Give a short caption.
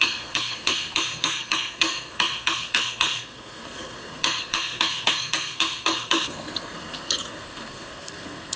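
Claw hammer striking the hub of a sewage pump's metal impeller.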